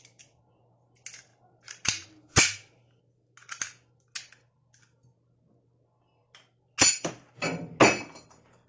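Sharp metallic clicks and clacks of a semi-automatic pistol being handled and racked. There are two loud clacks a half-second apart, a pair of softer clicks, a rapid cluster of clacks about six and a half seconds in, and one last click near the end.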